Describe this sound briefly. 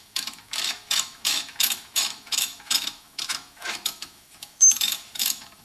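Ratchet wrench clicking as a bolt at the brake is turned.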